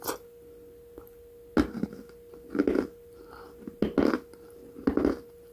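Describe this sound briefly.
Close-miked chewing and crunching of black clay pot paste with rolled pot pieces, with wet mouth clicks.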